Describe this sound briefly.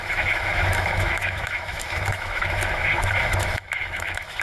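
Mountain bike rolling fast over a leaf-covered dirt trail.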